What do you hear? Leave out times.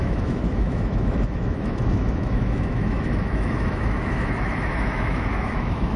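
Car on the move: steady engine and road noise with wind rush.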